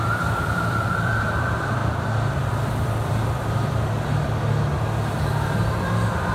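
Air rowing machine's fan flywheel whirring steadily under a hard rowing pace, with a low hum. A faint, slowly wavering high tone rises over it near the start and again near the end.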